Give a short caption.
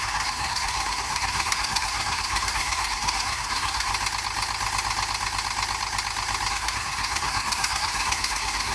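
International UD-236 diesel engine in a motor grader idling steadily just after start-up, its exhaust stack still smoking.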